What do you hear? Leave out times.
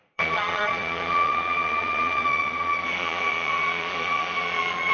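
Fire trucks passing in a parade.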